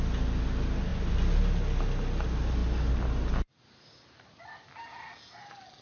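A vehicle's engine and road rumble, steady and low, cut off abruptly about three and a half seconds in. After the cut, a rooster crows faintly once.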